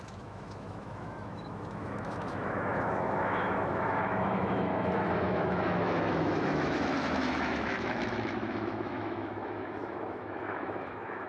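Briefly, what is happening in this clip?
Four WWII piston-engined fighters (P-47 Thunderbolt, P-51 Mustang, Spitfire and Hurricane) flying past in formation.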